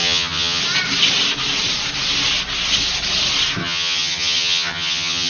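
Hand sanding bare timber with 240-grit sandpaper: back-and-forth rubbing strokes at about two a second, smoothing the wood before staining.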